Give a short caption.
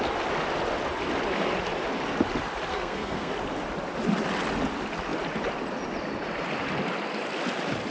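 Fast river water rushing and splashing around an open canoe, with paddle strokes in the water and wind buffeting the microphone.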